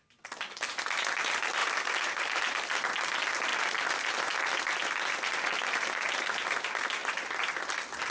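Audience applauding, breaking out suddenly less than half a second in after a near-silent pause and then continuing at a steady level.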